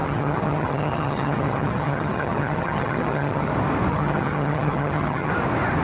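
Steady roadside background noise of road traffic. About one and a half seconds in, a faint run of about six short, high chirps comes at roughly four a second, and a light click follows a few seconds later.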